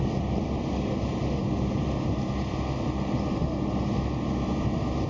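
Steady low running of the engines and propellers that drive Curaçao's floating pontoon bridge (the Queen Emma Bridge) as it swings back into place across the harbour channel.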